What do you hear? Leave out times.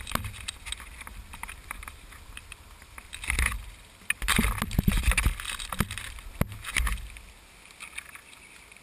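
Muffled rumbling and scattered knocks, heard through a GoPro waterproof housing.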